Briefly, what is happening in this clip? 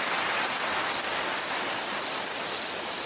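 Crickets chirping: a high chirp repeated evenly and without a break, over a soft hiss that swells and fades a few times.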